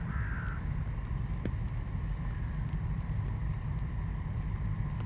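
Crows cawing twice at the start, with small songbirds calling over and over in short, high, falling chirps, over a steady low rumble.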